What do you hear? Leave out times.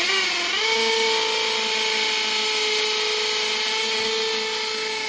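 Cordless drill motor spinning up.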